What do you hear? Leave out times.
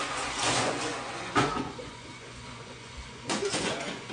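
Metal pans clattering and clanking as they are handled and set down.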